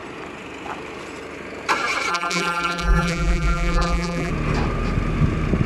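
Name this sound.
engine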